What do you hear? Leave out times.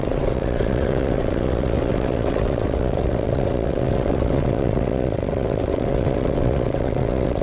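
Paramotor engine running steadily at flight power.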